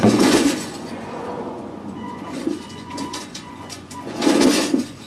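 Remote-controlled tracked lawn mower driving down off its wooden shipping pallet: a thin steady motor whine from its drive, with two loud bursts of noise, one at the start and one near the end.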